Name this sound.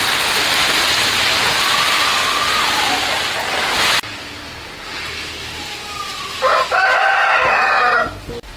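hose spray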